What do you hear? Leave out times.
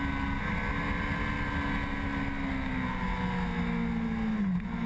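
Honda CBR1000RR's inline-four engine pulling hard at speed.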